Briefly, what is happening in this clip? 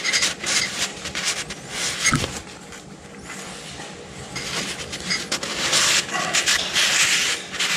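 Cloth shop rag rubbing in strokes around the inside of an engine cylinder bore, wiping the block clean.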